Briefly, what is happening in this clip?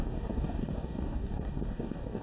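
Bubbling lava: a thick, deep bubbling over a low rumble, with a steady stream of small pops.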